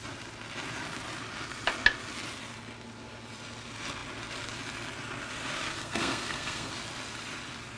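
Basting liquid poured over a lobster tail on a hot gas grill, sizzling steadily as drips flare up in the flames. Two sharp pops come about one and a half seconds in, and a smaller one comes later.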